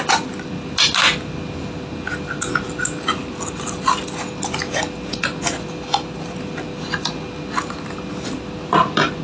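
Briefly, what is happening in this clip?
Small glass jar with a plastic screw lid being handled and opened, and green glitter slime pulled out of it: scattered clicks and taps of lid and glass.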